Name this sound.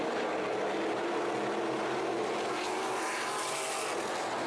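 race car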